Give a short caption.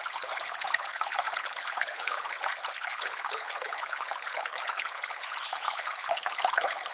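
Shallow rocky stream trickling steadily over stones.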